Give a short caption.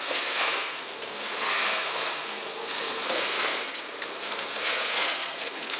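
Automatic vertical packing machine with bucket elevator and multihead weigher running: a loud, continuous, irregular clatter and rattle of mechanical parts.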